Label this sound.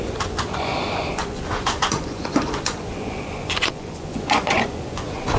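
spray bottle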